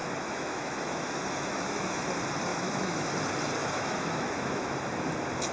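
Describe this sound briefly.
Mountain river rushing steadily over rocks and shallow rapids, a constant hiss of flowing water.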